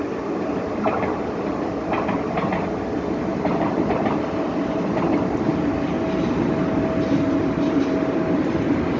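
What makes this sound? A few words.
train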